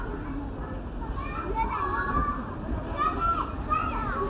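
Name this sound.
children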